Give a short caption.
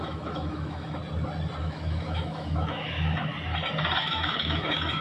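Truck-mounted borewell drilling rig at work, its engine running with a steady low pulsing drone while it drills with compressed air.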